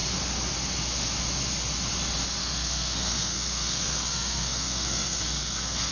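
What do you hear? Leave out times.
Trumpf 2530 3000-watt CNC laser cutting stainless steel sheet: a steady hiss of assist gas jetting from the cutting head over a low machine hum.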